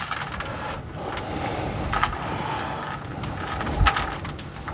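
Small root rake scratching and combing through a yew's root ball, loosening old soil from the fine roots: a run of dry, crackly scrapes with a few sharper strokes and soil crumbling away.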